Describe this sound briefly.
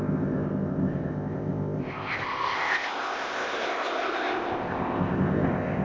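A formation of jet aircraft flying past, a loud steady jet rush.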